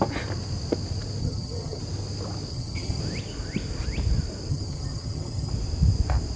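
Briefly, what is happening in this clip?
Steady high-pitched drone of a summer insect chorus, unbroken throughout.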